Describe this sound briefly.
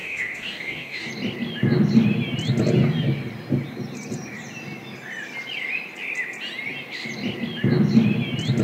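Forest birds chirping and twittering throughout.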